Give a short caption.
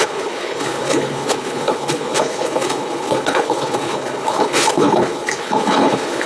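Light clicks and ticks of speaker wire ends being fitted to a small amplifier board and the board being handled on a cutting mat.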